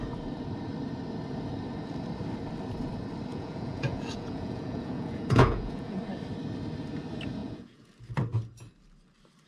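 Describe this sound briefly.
Propane camp stove burning under a pan with a steady hiss.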